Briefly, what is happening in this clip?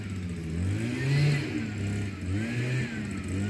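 Leaf blower motor running, its pitch falling and rising again and again as the throttle is worked.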